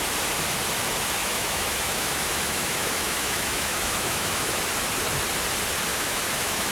E Randoplh, Chicago, IL, USA - Plaza Level
Using a zoom recoding device, the sound of the sunken plaza water fountain
9 June, 11:51